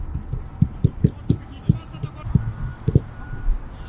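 Footballs being kicked on a grass pitch during a passing drill: a string of dull thuds at irregular intervals, a few each second.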